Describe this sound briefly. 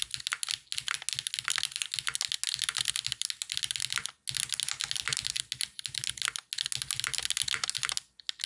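Typing on a Chosfox Fox65 custom mechanical keyboard built with Catmint 50g switches on an FR4 plate, no foam, gasket/top-mount structure and GMK Rainy Day keycaps: a fast, steady run of keystrokes with a few short breaks.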